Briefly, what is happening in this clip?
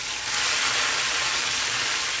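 Minced garlic and shallots sizzling loudly in hot oil and caramelized sugar in a nonstick frying pan, stirred with chopsticks.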